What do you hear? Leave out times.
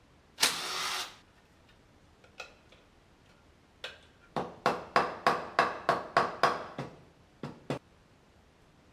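Cordless drill-driver running in short bursts, backing screws out of a Honda Cub engine's side cover.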